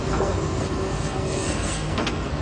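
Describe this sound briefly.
Hitachi ZAXIS 210K hydraulic excavator's diesel engine running steadily.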